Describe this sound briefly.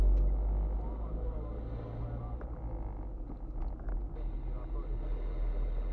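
Engine and road rumble inside a moving car's cabin.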